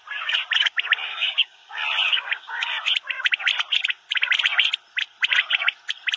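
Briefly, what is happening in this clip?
Common quail (Coturnix coturnix) calling: short, rapidly pulsed calls repeated one after another with brief gaps.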